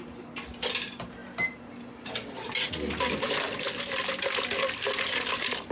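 Metal tongs clicking and rattling against a plastic jug as just-boiled kuruma prawns are swished in vinegar, with liquid sloshing. A couple of single clicks come about a second in, then quick, busy rattling from about three seconds in until near the end.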